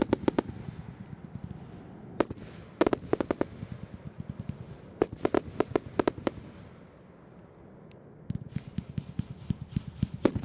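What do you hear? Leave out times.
Big Cat Frenzy 216-shot firework cake firing with salute effects.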